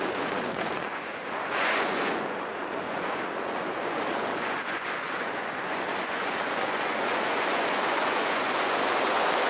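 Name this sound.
wind noise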